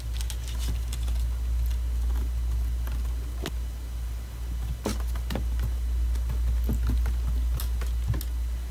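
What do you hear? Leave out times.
Light, scattered clicks and taps on a hard tabletop as a kitten paws at a plastic fidget spinner, over a steady low hum.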